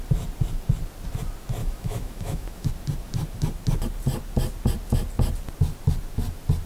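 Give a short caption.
Colored pencil scratching on drawing paper in quick, short repeated strokes as fur is shaded.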